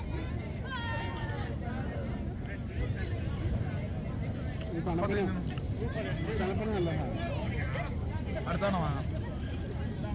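Several people talking and chattering over a steady, heavy low rumble.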